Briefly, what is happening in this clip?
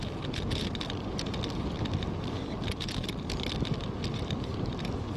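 Wind buffeting the microphone of a camera on a moving bicycle, over a steady rumble of tyres on pavement, with scattered light ticks and rattles.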